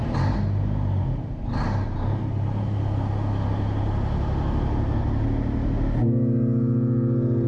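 Loud motor-vehicle engine running, with two sharp accents about half a second and one and a half seconds in, then settling into a steadier, more even tone from about five and a half seconds in.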